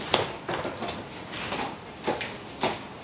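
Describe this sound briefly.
Plastic cosmetic jars handled on a desktop: lids and jars clicking and knocking in an uneven string.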